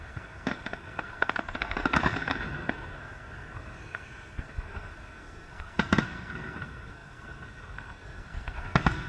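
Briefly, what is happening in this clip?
Aerial fireworks shells bursting overhead: repeated crackling bangs.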